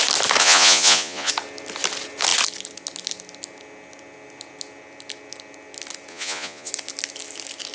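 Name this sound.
plastic packaging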